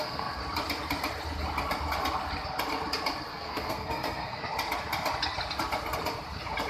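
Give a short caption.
Express passenger coaches rushing past at speed: a steady rumble of wheels on rail with many sharp clicks as the wheels cross rail joints.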